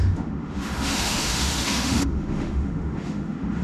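A water tap running briefly: it comes on abruptly about a second in, runs steadily for just over a second, and cuts off.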